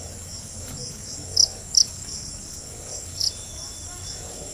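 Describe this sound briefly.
Crickets calling: a steady, high-pitched trill.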